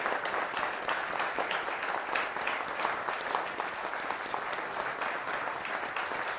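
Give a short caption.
Audience applauding.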